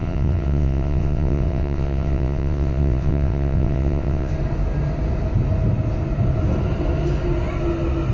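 Metro train running through the station: a steady, loud rumble with faint whining tones, one of them rising briefly near the end.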